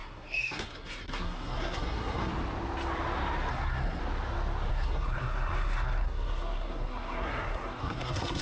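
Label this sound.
vehicle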